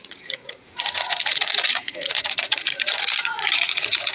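Rapid, dense crackling from the layered biryani pot, starting about half a second in, as oil goes onto the rice and sizzles.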